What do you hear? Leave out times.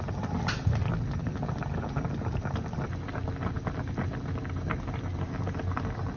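Fish broth with moringa leaves boiling in a wok, a steady crackle of bubbles, as a plastic ladle stirs the leaves into the liquid.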